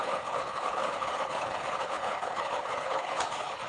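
Hot Wheels track booster's small electric motor spinning its drive wheels at 3 volts, the booster's normal voltage: a steady whir. A brief click about three and a half seconds in.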